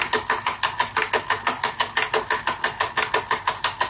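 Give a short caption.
The mechanism of a Hasler Bern RT9 railway tachograph running with a fast, even ticking.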